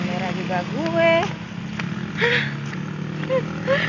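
A motor vehicle engine running with a steady low hum. Over it, a woman's voice sounds in short pitched phrases in the first second and a half, then in a few brief sounds later.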